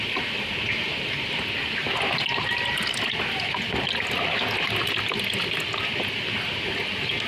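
Water trickling and dripping into a tub of fingerlings, with a run of small splashes and sharp ticks starting about one and a half seconds in.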